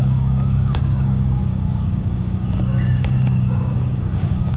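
Metal spoon dabbing margarine onto potato pieces in a foil tray, with two light clicks about a second and three seconds in, over a steady low hum.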